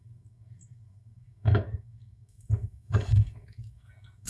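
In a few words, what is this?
kitchen tap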